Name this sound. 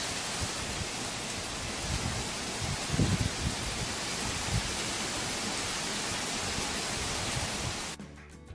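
rain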